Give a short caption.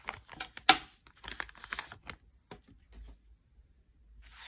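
Yu-Gi-Oh booster packs' foil wrappers being torn open, in three stretches of crisp crinkly tearing. Between them come light clicks and rustles of the cards being handled.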